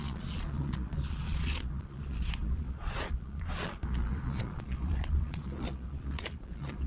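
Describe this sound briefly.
Close-up paper and sticker handling: stickers peeled from their backing sheet and rubbed down onto a journal page with the fingertips, giving a string of short scrapes and rubs of varying length.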